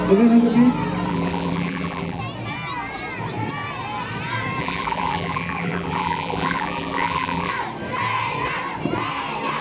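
Concert crowd cheering and shouting, many high-pitched voices overlapping. A held note from the band's instruments rings under the cheering and stops about two seconds in.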